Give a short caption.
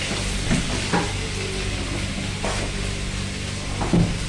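Minced garlic sizzling in hot oil in a nonstick wok, a steady frying hiss.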